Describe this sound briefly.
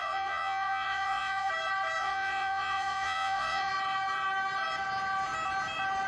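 Italian ambulance siren sounding steadily in city traffic.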